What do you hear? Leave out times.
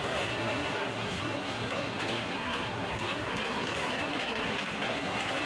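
Freight train of enclosed autorack cars rolling past: a steady rumble of steel wheels on rail with rapid clicking over the joints, and a faint wheel squeal now and then.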